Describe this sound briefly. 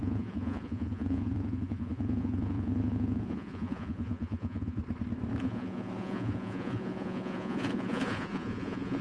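Yamaha XTZ 750 Super Ténéré's parallel-twin engine running at a steady throttle while riding a rough dirt track, with frequent knocks and clatter from stones and bumps.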